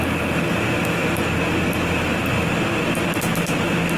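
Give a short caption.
Cumin seeds and whole spices sizzling in hot oil in a kadai.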